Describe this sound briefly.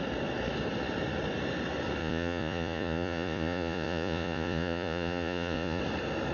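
MSR Dragonfly multi-fuel camping stove burning after priming, an even, unbroken rushing noise with a few faint steady tones in it. The burner is fully hot and burning clean.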